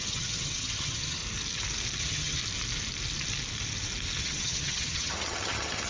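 Wagyu ribeye steak frying in olive oil in a cast iron skillet on a butane camp stove: a steady sizzle with faint crackles and spits. A low background rumble cuts out about five seconds in.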